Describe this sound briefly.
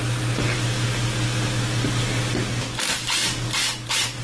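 Makita cordless driver whirring in five short trigger bursts, backing out a bolt on the timing chain tensioner side of an ATV engine case.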